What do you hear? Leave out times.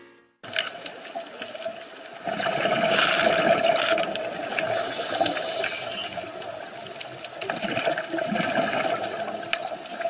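Underwater sound of a scuba diver.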